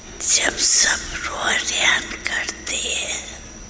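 A woman speaking into a microphone, with strong hissing s-sounds. It starts about half a second in and stops near the end.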